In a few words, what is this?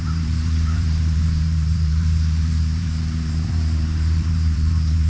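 insects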